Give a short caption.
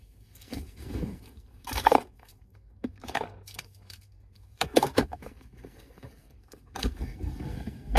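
Irregular handling noises in a car's cabin: knocks, clicks and rustles as things are moved around the centre console.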